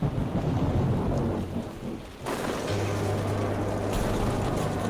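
Thunder rumbling low, then heavy rain coming on suddenly about two and a half seconds in. A steady low hum joins shortly after.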